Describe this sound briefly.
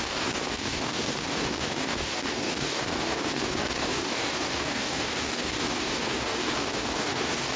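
Heavy rain falling steadily, a dense even hiss of drops striking the ground and surfaces.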